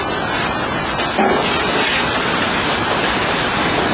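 Steady hiss of recording noise during a pause in speech, with one brief soft sound about one and a half seconds in.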